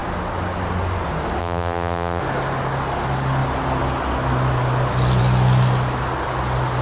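Road traffic: motor vehicles driving past on a multi-lane road, a steady engine hum with one vehicle passing louder about five seconds in.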